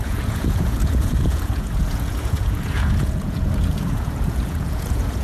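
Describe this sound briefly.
Wind buffeting the microphone, a fluctuating low rumble, over the faint wash of calm water on a pebble beach.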